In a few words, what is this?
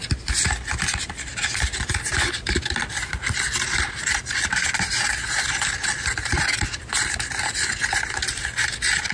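tapping on box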